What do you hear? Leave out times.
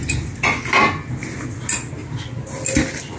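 Crisp fried pakwans being shifted and laid on a ceramic plate: faint scattered taps and scrapes, with a few sharper clicks.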